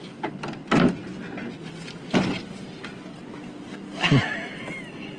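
Wooden door with a glass pane being unlatched and pulled open: three sharp clunks of latch and door, spaced over a few seconds.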